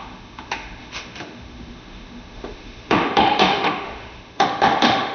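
Metal tool tapping new bushings into a GM pickup's door hinge: a few light taps, then two quick runs of sharper, ringing metal-on-metal strikes, three or four each, in the second half.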